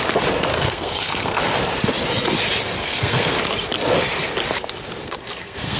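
Footsteps crunching on loose rock and gravel along a narrow mountain ledge path, with many small scattered clicks and scrapes over a steady outdoor hiss.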